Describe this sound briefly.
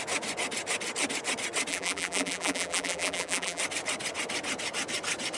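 Gardenic folding pruning saw cutting through a thick tree root: fast, steady back-and-forth strokes, each a rasping scrape of the blade in the wood.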